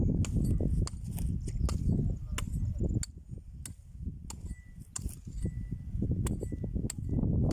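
A small hand hoe striking dry, stony soil in a series of sharp, irregular knocks, about one or two a second, as it opens holes for sowing corn, over a low rumble that dips in the middle and rises again near the end.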